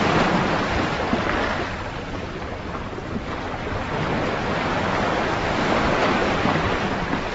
Soundscapes > Nature
Tingloy lagoon atmosphere. I made this recording in the morning, at a place called The Lagoon by the inhabitants, on the western coast of Tingloy, a small island in Batangas Province, in the Philippines. One can hear gentle waves and wavelets lapping the rocky coast, while some fishermen using small motorboats (outrigger canoes called Bangka) will approach at #5:30, and pass by in front of me a few seconds later. Recorded in August 2025 with a Zoom H5studio (built-in XY microphones). Fade in/out applied in Audacity.